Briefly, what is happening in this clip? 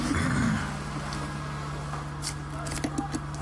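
A person getting up from a desk chair.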